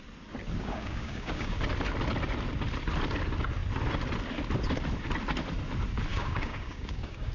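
Mountain bike riding fast down a singletrack trail: a heavy rumble of wind and tyres on the microphone, with many short rattling clicks from the bike over the ground. It picks up about half a second in and stays steady.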